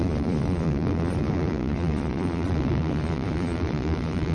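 Ocean surf breaking and washing up a sandy beach, a steady rush of water, with wind rumbling on the microphone.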